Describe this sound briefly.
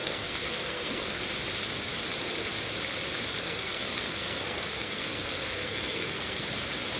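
Steady, even hiss of outdoor background noise, with no distinct events.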